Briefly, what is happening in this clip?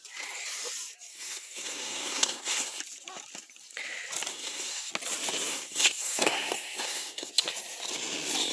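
Hands handling packaging: crinkling and rustling of plastic wrap and cardboard as shrink-wrapped disc box sets are pulled from a shipping box.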